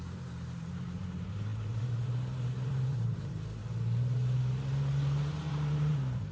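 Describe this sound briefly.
Toyota FJ Cruiser's 4.0-litre V6 engine pulling under load, its pitch rising and falling again and again as the throttle is worked.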